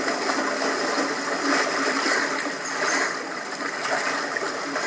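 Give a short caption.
Lake water sloshing and splashing softly around a swimmer as she moves through it, in uneven swells.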